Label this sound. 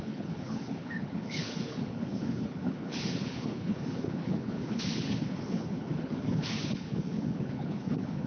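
steam locomotive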